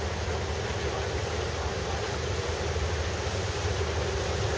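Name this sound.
boat engine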